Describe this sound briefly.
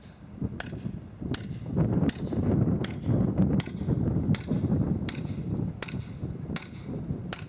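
A felling wedge being driven into the back cut of a standing tree.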